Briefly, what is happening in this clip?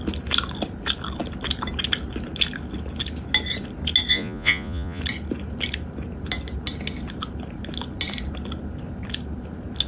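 Close-miked chewing of mouthfuls of rice, a dense run of small sharp mouth clicks and crunches.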